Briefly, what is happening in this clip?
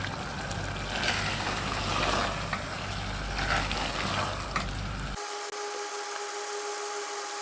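Cauliflower and tomato curry sizzling as it simmers in a pressure-cooker pot on a gas stove while its water cooks off: a steady hiss that switches abruptly to a slightly different hiss several times.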